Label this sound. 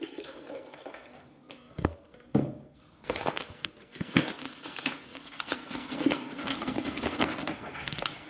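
machine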